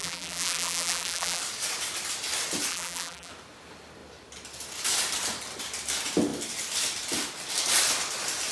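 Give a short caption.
Rustling in two stretches with a few soft knocks, from vestments and altar vessels being handled at the altar.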